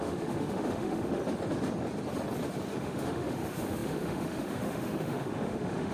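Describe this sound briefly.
Pakistan Railways express passenger train running at high speed, heard from aboard: steady, loud running noise of the wheels on the rails and the coach in motion.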